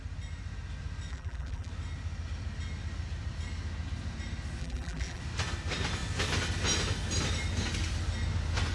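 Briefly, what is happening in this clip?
Union Pacific diesel freight locomotives, a rebuilt GE C44ACM leading and an EMD SD70ACe trailing, approach with a deep engine rumble that grows steadily louder.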